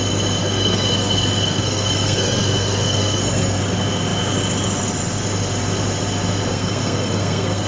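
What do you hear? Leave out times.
Warco WMT800 lathe-mill combination machine running while a tool bores a counterbore in an aluminium billet.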